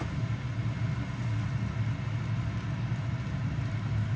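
A steady low motor-like hum, as of a fan or motor running, with a faint tap just after the start.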